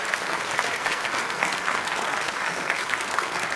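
Audience of banquet diners applauding, many hands clapping in a dense, steady patter.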